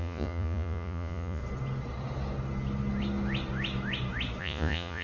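A bird chirping in a run of quick rising notes, about four a second, starting about halfway through, over a low steady hum.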